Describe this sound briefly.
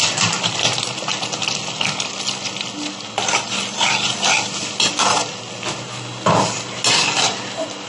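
Slotted metal spatula scraping and clinking against a kadai while stirring thick curry gravy.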